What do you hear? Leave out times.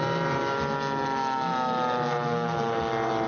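Giant-scale radio-controlled model airplane engine and propeller running hard in flight. Its pitch slides up and down.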